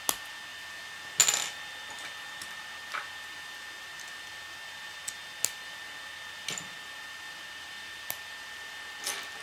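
K'nex plastic rods and connectors clicking as they are handled and snapped together by hand: scattered sharp clicks, the loudest a quick cluster about one and a half seconds in.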